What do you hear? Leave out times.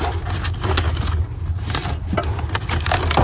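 Paper rustling and scraping as a spiral sketchbook is handled and drawn in, with scattered small clicks and taps over a low steady hum.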